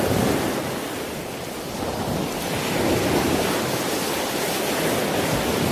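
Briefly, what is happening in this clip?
Ocean surf washing in.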